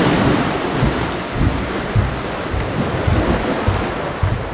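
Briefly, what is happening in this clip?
Sea waves washing and wind buffeting the microphone: a steady rushing noise with irregular low thumps.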